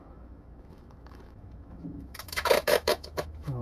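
Plastic cling film crackling as it is wrapped and handled: a dense burst of crackling starts about two seconds in and lasts about a second.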